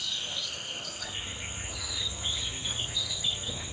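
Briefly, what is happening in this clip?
Outdoor tropical ambience: a steady high-pitched insect drone.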